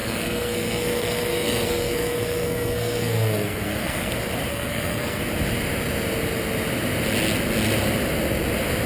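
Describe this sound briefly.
Walkera V450D01 450-size electric RC helicopter in flight, its brushless motor and rotor head giving a steady whine.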